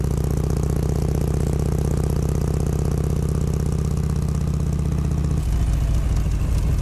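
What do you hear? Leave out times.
Harley-Davidson Shovelhead FLH's air-cooled 45-degree V-twin engine running steadily while riding.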